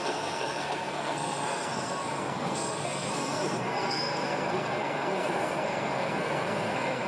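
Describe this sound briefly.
Radio-controlled Liebherr 634 crawler loader model driving.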